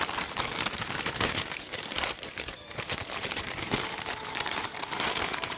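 Plastic bag of fresh rice noodles crinkling loudly as it is handled, a dense run of irregular crackles.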